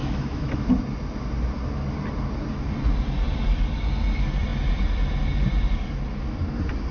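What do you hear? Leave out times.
A 5-ton electric forklift working with a pallet load: a steady low rumble of the truck and its load, heard from the cab.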